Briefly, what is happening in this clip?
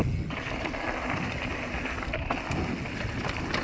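Hardtail mountain bike rolling fast down a dirt jump trail: tyre noise on dirt with knocks and rattles from the bike over bumps and landings.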